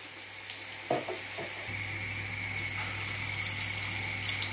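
A steady low hum with a faint hiss over it, the hum coming in about two seconds in; a couple of faint knocks come just before it.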